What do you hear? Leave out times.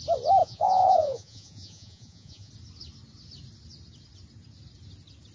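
Spotted dove cooing: short coos that fall in pitch, mostly in pairs.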